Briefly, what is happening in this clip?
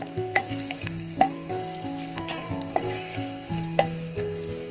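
Garlic, curry leaves and cumin seeds sizzling in hot oil in a stainless steel pot as a steel spoon stirs them, with a few sharp clinks of the spoon against the pot. This is the tempering (tadka) stage, with the garlic being browned in the oil.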